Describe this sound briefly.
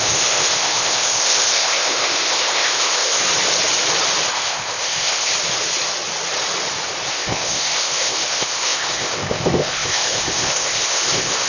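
Wind buffeting the microphone over the rush of sea water along a moving boat's hull, a steady roar that dips in loudness a few times.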